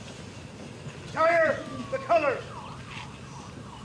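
Shouted military drill commands from a color guard: two drawn-out calls close together, starting about one and a half seconds in, with fainter calls after.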